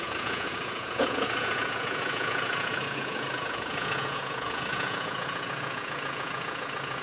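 LOVOL 1054 tractor's diesel engine running steadily at low revs as the tractor creeps forward, rolling its front wheel onto a portable platform scale.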